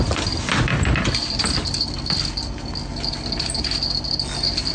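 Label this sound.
insects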